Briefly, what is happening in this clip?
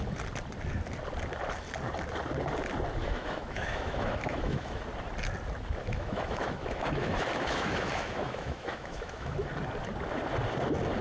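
Small sea waves washing over an icy, slushy shore, with wind buffeting the microphone in uneven gusts.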